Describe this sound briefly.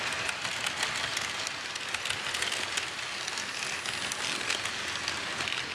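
HO scale model freight cars rolling past close by on the track: a steady rolling noise of the wheels, full of rapid small clicks.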